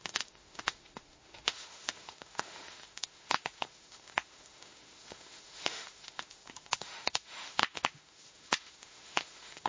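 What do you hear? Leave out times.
Burning log fire crackling, with many sharp pops and snaps close together.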